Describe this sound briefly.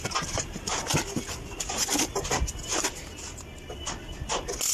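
Irregular clicks and knocks of metal being handled during fitting of a steel spiral staircase.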